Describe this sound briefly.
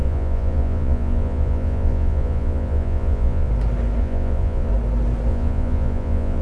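Steady low rumble and hum of background noise.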